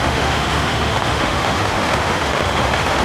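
Heavy rain falling steadily, an even hiss. Over it, a short high chirp repeats quickly in three runs.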